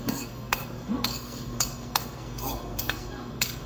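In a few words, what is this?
cutlery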